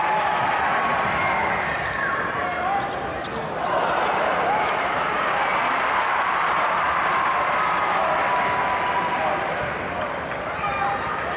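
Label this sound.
basketball game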